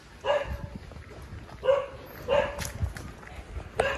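A dog barking faintly, three short barks spread over a few seconds.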